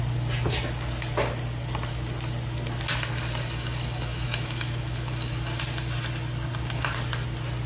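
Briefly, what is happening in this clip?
Eggs sizzling as they fry in a skillet, with scattered light taps and scrapes of a spatula against the pan. A steady low hum runs underneath.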